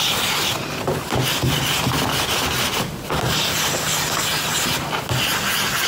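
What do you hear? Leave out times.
A wooden ball tool rubbed in small strokes over paper laid on a soft sponge.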